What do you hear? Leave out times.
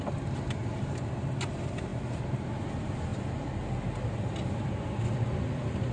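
Steady low hum of a car's engine and road noise heard from inside the cabin while riding, with a few faint clicks.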